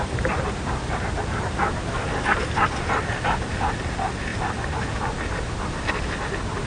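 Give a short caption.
Rapid panting.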